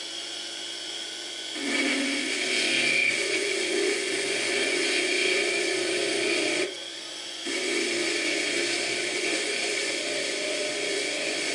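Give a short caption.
Washing machine motor spinning its pulley while a hand file is pressed against the turning metal, filing it down as on a makeshift lathe: a steady whirring hum mixed with the hiss of the file cutting.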